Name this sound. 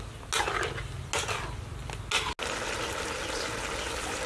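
frying food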